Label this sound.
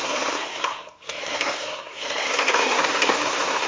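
robot motor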